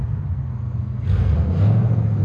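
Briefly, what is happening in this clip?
A 2005 Cadillac Escalade's 6.0-litre V8 revving through a straight-piped true dual exhaust, mufflers and tailpipes cut off and the pipes dumped before the rear axle. The engine runs loud, with several rev blips whose pitch rises and falls back.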